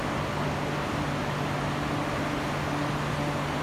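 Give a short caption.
Steady steelworks machinery noise: an even, unchanging drone with a constant low hum beneath it.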